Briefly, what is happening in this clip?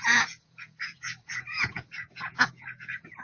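A flock of domestic ducks, white Pekin ducks among them, quacking in rapid, overlapping short calls.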